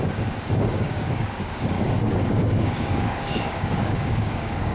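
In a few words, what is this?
alarm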